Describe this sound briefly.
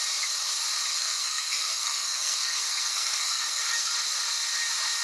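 Vertical band saw cutting lengthwise through a thick block of timber as it is pushed through the blade: a loud, steady, high hiss that keeps on without a break.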